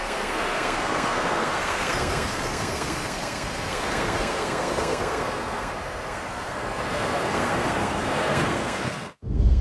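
Ocean surf washing in, swelling and easing in slow waves. It cuts off suddenly near the end, and a loud deep rumble begins.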